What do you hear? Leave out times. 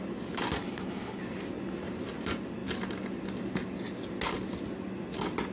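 Plastic DVD cases being handled and set down.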